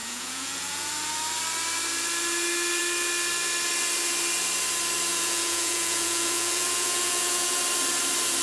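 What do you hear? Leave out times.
Corded electric drill driving a hole saw into the sheet-metal fender of a car.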